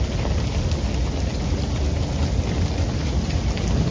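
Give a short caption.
Freezing rain falling steadily, many fine ticks of drops striking hard surfaces, with a low steady rumble underneath.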